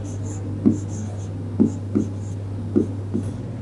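Stylus writing on an interactive whiteboard's screen: about six soft, irregular taps as the pen meets the surface, with faint scratchy strokes between them, over a faint steady low hum.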